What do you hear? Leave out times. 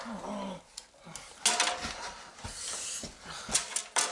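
Handling noises at a thickness planer: several sharp knocks and clatters, among them a pair of glasses set down on its metal top, with clothing rustling in between.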